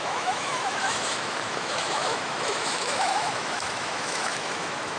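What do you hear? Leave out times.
Steady rushing of a valley stream, with faint short chirping calls and bouts of crisp rustling over the first two-thirds.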